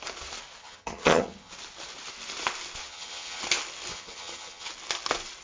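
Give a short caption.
Plastic bubble wrap being crinkled, cut with scissors and pulled off: continuous crackling and rustling dotted with sharp clicks.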